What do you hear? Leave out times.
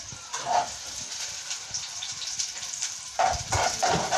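Finely chopped onion and a whole garlic clove frying in hot oil in a pot, a steady sizzling hiss with occasional knocks of a utensil against the pot.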